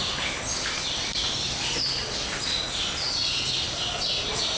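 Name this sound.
bird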